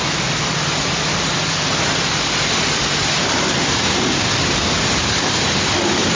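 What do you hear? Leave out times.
Self-serve car wash high-pressure wand blasting a steady jet of water against an SUV's body panels, a loud continuous hiss.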